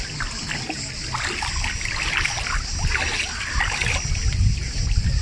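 Shallow seawater splashing and sloshing around feet wading over rocks, with clusters of splashes in the middle seconds.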